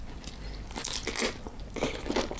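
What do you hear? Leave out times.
Close-miked eating of soy-sauce-marinated raw tiger prawn.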